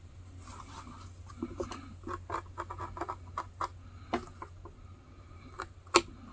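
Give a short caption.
Hobby knife slicing through leather on a plastic cutting board: runs of small scratchy clicks as the blade drags through the hide, with three sharp clicks standing out.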